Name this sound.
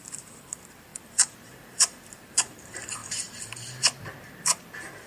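slime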